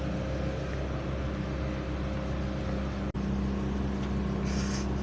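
A steady low motor hum with several held tones, cutting out for an instant about three seconds in.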